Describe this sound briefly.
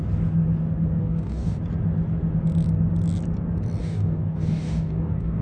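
Fishing reel working in several short raspy bursts while a hooked fish is played, with a steady low hum underneath.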